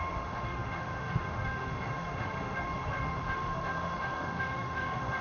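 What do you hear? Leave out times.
Multi-chime air horn of an approaching Norfolk Southern freight train's lead locomotive, an EMD SD70ACe, sounding one long steady chord.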